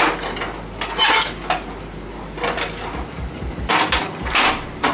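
Toiletry bottles and jars being set down one by one onto a clear tiered organizer: a series of hard clacks and knocks, about six in all, the one about a second in with a short ring.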